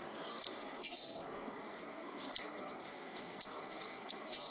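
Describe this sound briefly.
Small songbirds chirping and calling.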